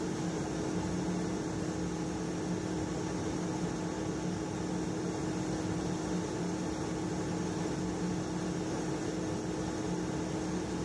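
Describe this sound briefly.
Kaeser AS 31 25 hp rotary screw air compressor running steadily: a loud, even drone of motor and airend with a steady hum under a broad hiss.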